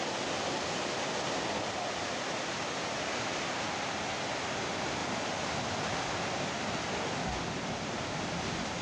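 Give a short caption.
Landslide: rock and earth pouring down a steep hillside, making a steady rushing noise without a break.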